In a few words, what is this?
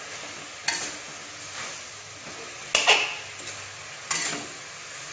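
stir-frying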